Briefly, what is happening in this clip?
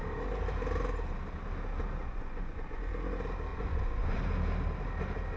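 Dirt bike engine running while ridden, heard close-up from the rider's helmet, with the revs rising and falling as the throttle opens and closes.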